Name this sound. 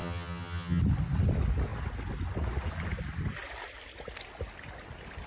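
waves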